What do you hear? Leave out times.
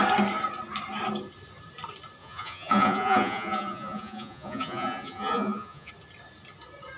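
Deep-fried corn kernels draining in a wire spider strainer over a kadhai of hot oil: oil trickling and dripping back into the pan.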